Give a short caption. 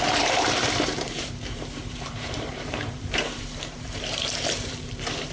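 Soapy foam sponges squeezed and rubbed by hand in a sink of sudsy water.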